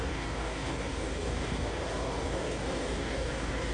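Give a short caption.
A motor vehicle engine rumbles steadily.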